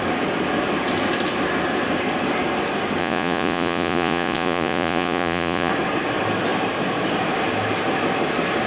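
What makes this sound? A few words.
spray gun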